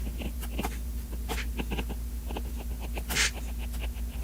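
Light taps and scratches of handwriting on an iPad touchscreen, coming as a string of short ticks over a faint low hum, with one short breathy noise a little past three seconds in.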